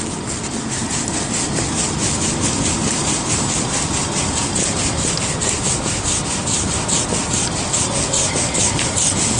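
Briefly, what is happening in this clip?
Hands rubbing an Abyssinian cat's short coat in quick, evenly repeated strokes, a steady rasping rub of fur.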